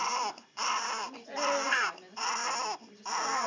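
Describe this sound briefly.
Newborn baby crying, about seven short wails in a row with quick breaths between.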